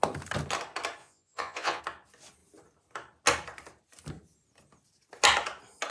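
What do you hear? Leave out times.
A string of wooden thunks and knocks as the heavy wooden loft ladder and its metal hardware are handled.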